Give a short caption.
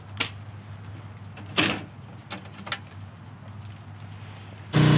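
Cordless drill driving screws into a wooden hutch door to fit latch hardware.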